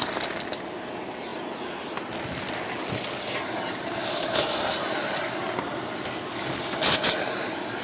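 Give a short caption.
Festool dust extractor running, its hose and crevice nozzle sucking ash out of a kamado grill's ash compartment: a steady suction hiss that swells louder several times as the nozzle moves through the ash.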